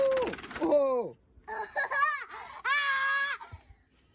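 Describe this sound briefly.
Young children squealing and laughing in excitement: a run of high-pitched cries that bend up and down.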